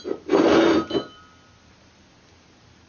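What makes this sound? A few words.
mug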